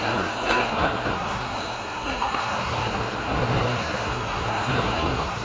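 Several Traxxas Slash short-course RC trucks racing: a steady din of motors and tyres on the track. A sharp knock comes about half a second in and a short beep about two and a half seconds in.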